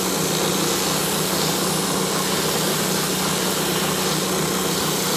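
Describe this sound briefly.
Shoe finishing machine running, its sanding wheel grinding the edge of a boot sole.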